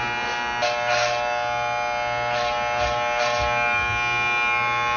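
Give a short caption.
Electric hair clippers running with a steady buzz, with a few faint brushing strokes over it.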